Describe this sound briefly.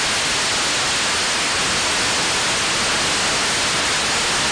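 7-tonf-class kerosene/liquid-oxygen rocket engine for the Korean launch vehicle firing at steady thrust in a hot-fire test: a loud, even rushing noise with no change in level or pitch.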